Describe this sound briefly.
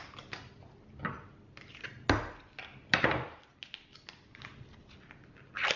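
Kitchen clatter as a small plastic stock-pot tub is scraped out with a kitchen knife into a steel saucepan: a scatter of sharp clicks, taps and short scrapes.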